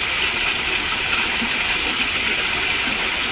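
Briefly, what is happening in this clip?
Water pouring steadily through a concrete culvert and splashing into the pool below, an even, unbroken hiss.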